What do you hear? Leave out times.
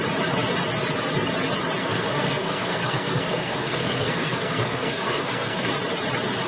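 Heavy rain falling steadily in a windy storm, an even hiss, with gusts of wind adding a low rumble now and then, strongest late on.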